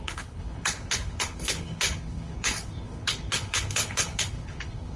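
A series of light, sharp clicks, a dozen or so in irregular succession, stopping about a second before the end.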